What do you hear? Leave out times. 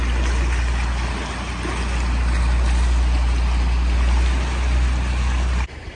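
Low, steady drone of a boat engine.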